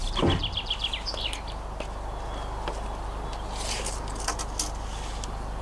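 A wooden board knocks down onto a table saw's metal top, with a second, softer knock about half a second later. Meanwhile a songbird gives a quick trill of a dozen or so high notes that rises at the end. After that comes quiet outdoor background with a few light clicks from handling.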